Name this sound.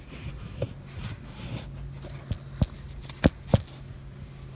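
room tone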